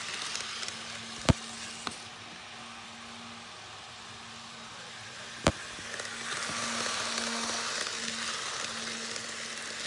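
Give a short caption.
Model train cars rolling fast along the track.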